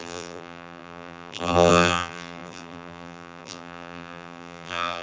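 Soup broth sipped straight from a takeout bowl with faint slurps, then one loud, voiced breath out about one and a half seconds in, and a softer breath near the end.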